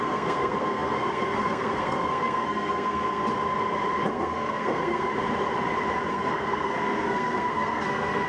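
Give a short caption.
Berlin U-Bahn GI/1E train running at speed through a tunnel, heard from the driver's cab: a steady rumble of wheels on rail under a high whine.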